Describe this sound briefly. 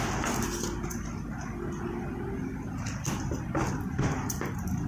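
A deck of tarot cards being riffle-shuffled and bridged.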